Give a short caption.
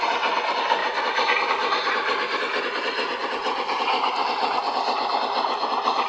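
1:22.5-scale garden railway model steam train running along outdoor track. It gives a steady, fast rhythmic rattle of wheels and drive with some hiss.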